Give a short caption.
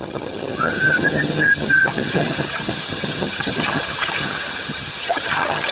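Double-bladed paddle dipping and splashing through river water stroke after stroke, with wind on the microphone.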